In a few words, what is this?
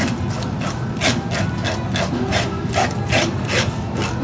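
fish scaler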